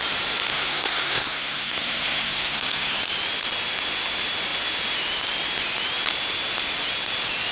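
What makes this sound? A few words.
hiss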